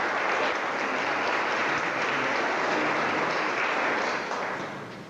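A small group of people applauding, then dying away about four and a half seconds in.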